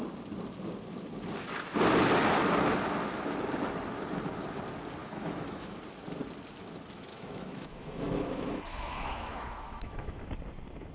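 Thunder over steady rain. A loud clap comes about one and a half seconds in and rolls away over several seconds.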